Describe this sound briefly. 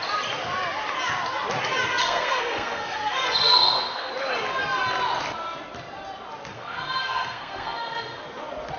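Basketball being dribbled on a hardwood gym floor, the bounces heard as short knocks, under continuous shouting and chatter from players and spectators in a large indoor gym.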